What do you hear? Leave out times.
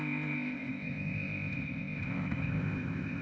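YCF 125cc four-stroke pit bike engine under hard riding.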